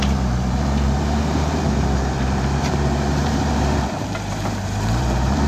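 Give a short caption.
JCB 3DX backhoe loader's diesel engine working, its pitch going up and back down several times as the front bucket pushes dirt and rock.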